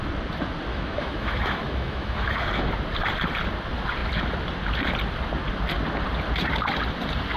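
Rubber wellington boots wading through shallow river water, a run of irregular splashing steps, over steady wind and river noise.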